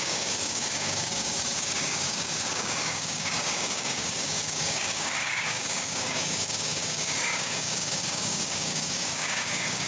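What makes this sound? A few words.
spray gun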